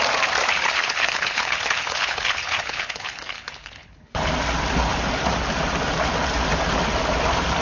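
Water rushing steadily down a small stepped concrete weir channel, starting abruptly about halfway in. Before it, a dense crackling patter fades away.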